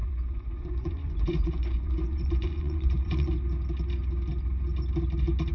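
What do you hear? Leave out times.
Volvo BM 430 tractor engine running steadily while pulling a plough, heard inside the cab with the cab rattling.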